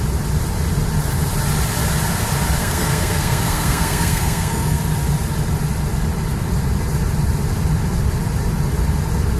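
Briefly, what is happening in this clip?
Steady engine drone and wet-road tyre noise heard inside a heavy truck's cab while it drives downhill.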